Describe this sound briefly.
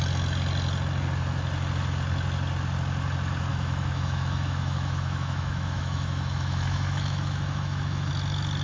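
1950 Farmall M's four-cylinder engine running at a steady throttle as the tractor is driven across a field, a constant low drone that fades slightly over time.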